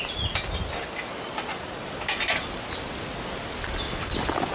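Small birds chirping, short falling notes repeated over and over. A couple of sharp clicks stand out about two and a half seconds in.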